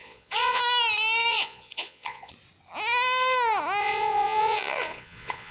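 A baby grumbling in two long, whining cries, one of about a second and one of about two seconds, each holding a steady pitch and dropping at the end.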